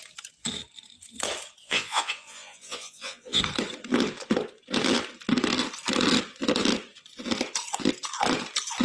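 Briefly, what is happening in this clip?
A person biting and chewing hard clear ice.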